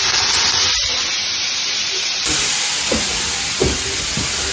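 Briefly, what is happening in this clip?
Sliced mushrooms sizzling in oil in a frying pan.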